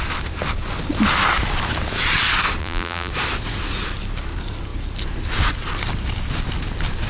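Hands rustling in forest moss and pulling sheep polypore mushrooms free: a few short, faint tearing rustles.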